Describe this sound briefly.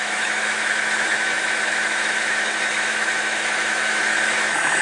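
Electric wet saw with a water-cooled diamond blade running steadily, the blade grinding into a calcite-and-tremolite rock.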